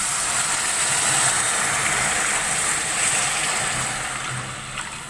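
Water poured in a stream into a hot pan of fried peas, tomato and spice masala, splashing and sizzling, the noise dying down over the last second or so as the pouring ends.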